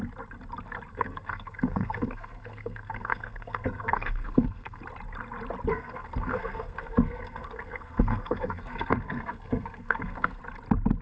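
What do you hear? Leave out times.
Water slapping and splashing against the hull of a kayak moving through small, choppy waves, in an uneven run of splashes.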